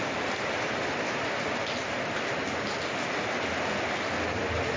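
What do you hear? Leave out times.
Steady rain falling on wet paving: an even hiss, with scattered ticks of single drops.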